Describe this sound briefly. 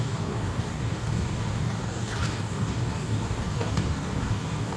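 Live-bait shrimp tank's aeration system running, water churning and bubbling: a steady low hum under an even hiss.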